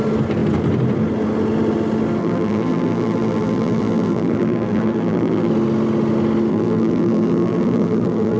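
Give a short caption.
John Deere 3046R compact tractor's three-cylinder diesel engine running at a steady speed while the loader moves snow.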